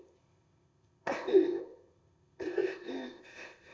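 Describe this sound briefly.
A man sobbing in grief: a run of about eight broken, voiced sobs with short gaps between them, many falling in pitch.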